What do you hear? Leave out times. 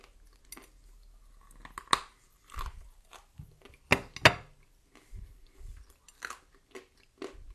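Close-up crunching and chewing of a lump of dry edible clay, salty and soft-biting, with sharp crunches over a steady chewing rhythm.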